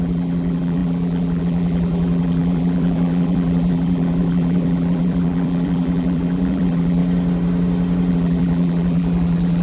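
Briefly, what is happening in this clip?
Mercedes-Benz 450 SL's 4.5-litre V8 idling steadily.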